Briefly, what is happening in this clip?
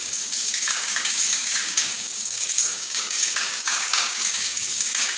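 Water left running from a wall-mounted shower head, a thin stream splashing steadily onto a tiled shower floor.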